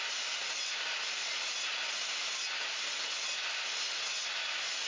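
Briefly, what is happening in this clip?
Makita miter saw cutting a row of closely spaced kerfs in a wood block: a steady, even saw noise.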